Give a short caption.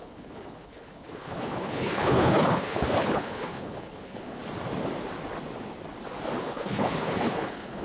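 Small sea waves breaking and washing up the beach.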